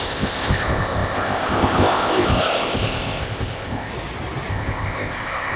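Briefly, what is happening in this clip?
Small waves breaking and washing up a sandy beach.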